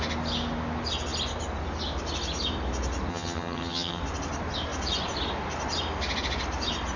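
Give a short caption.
Small songbirds chirping.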